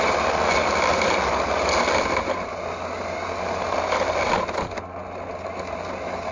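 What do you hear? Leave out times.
Petrol brush cutter with a metal blade running at high speed, cutting weeds and grass.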